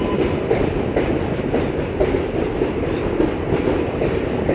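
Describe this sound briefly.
New York City Subway 7 train running, heard on board: steady rumble with the wheels clattering over the rails. A faint high squeal comes and goes several times.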